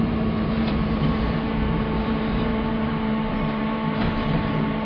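Elevator machinery running with a steady, even hum during travel, with a couple of faint clicks.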